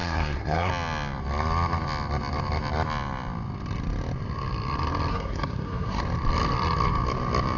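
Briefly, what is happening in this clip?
Motocross dirt bike engine revving up and down again and again as the throttle is worked over rough ground.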